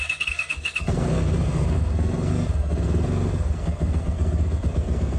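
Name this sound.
motorcycle engine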